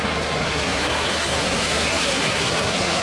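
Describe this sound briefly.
Steady rushing noise of surf and wind, even throughout.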